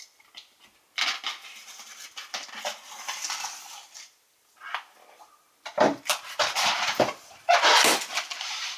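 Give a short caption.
A folding knife cutting and scraping along the packing tape and cardboard of a long box, with the box being rustled and handled in short bursts.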